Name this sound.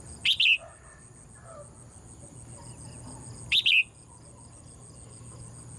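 bulbul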